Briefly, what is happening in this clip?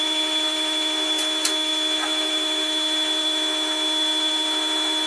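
Steady electrical hum made of several fixed tones.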